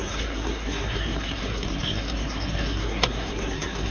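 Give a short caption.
Gas-heated pita bread tunnel oven running with its stainless-steel plate-chain conveyor.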